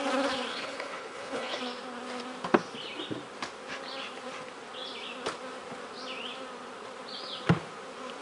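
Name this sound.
honeybee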